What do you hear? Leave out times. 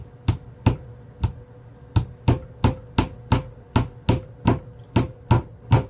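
Hammer driving a nail through a catfish's head into a wooden cutting board: a few scattered blows.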